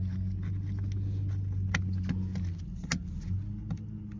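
Plastic wiring connectors being pushed into a steering-column clock spring: a few light plastic clicks, two of them sharper about two and three seconds in, over a steady low hum that fades briefly near the end.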